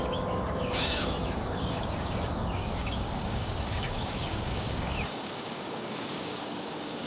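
Outdoor birdsong: many short chirps over a steady background hiss, with one louder, harsh call about half a second in.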